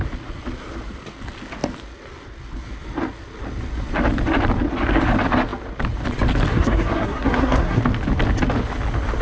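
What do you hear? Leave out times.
Mountain bike ridden along a dirt and rock trail: wind buffeting the action camera's microphone, tyres rolling and the bike rattling and knocking over bumps.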